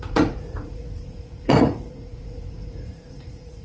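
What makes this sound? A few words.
kitchenware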